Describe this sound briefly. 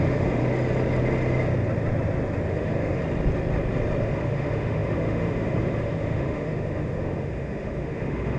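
Quad bike engine running as it rides along a road.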